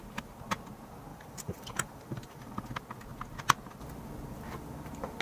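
Small irregular clicks and taps of a screwdriver and screws being worked out of a mechanical keyboard's switch plate, a few a second, with one sharper click about three and a half seconds in.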